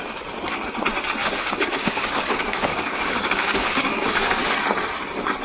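Mountain bike rolling over fresh snow, picked up by a handlebar-mounted camera: the tyres crunch and crackle through the snow over a continuous clatter of small rattles from the bike.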